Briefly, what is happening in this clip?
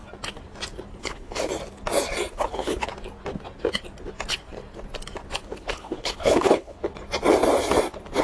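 Close-miked eating of glass noodles in sauce and soft bread: wet chewing and lip smacks.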